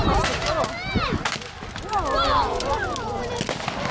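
Fireworks going off: a series of sharp bangs, with a close pair about one and a half seconds in and another pair near the end.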